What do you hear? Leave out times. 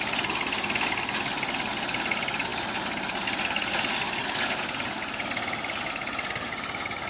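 Massey Ferguson 1035 tractor's three-cylinder diesel engine running under load as it pulls a cultivator through dry soil.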